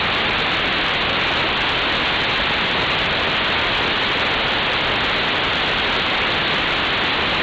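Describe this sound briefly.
Steady, unbroken rushing hiss of wind on the microphone of a camera riding on a motorcycle at motorway speed, with no engine note standing out.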